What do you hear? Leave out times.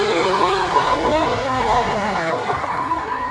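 Zip line trolley pulleys running along the steel cable.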